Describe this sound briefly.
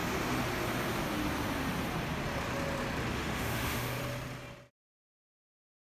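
Double-decker bus's Cummins L9 Euro 6 diesel idling with a steady low rumble under a roofed terminus.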